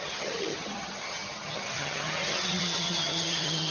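A small handheld electric circular cutter running and cutting into a board. It comes in loud a little past halfway, a steady hum under a hiss of cutting.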